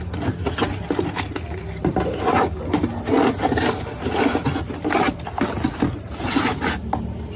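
Irregular gritty scraping and rubbing as hands work the dirt-caked plastic housing of a Puxing PX 247UR radio cassette player, with scattered sharp plastic clicks and knocks, over a steady low hum.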